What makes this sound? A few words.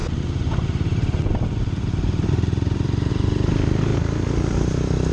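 motorcycle engine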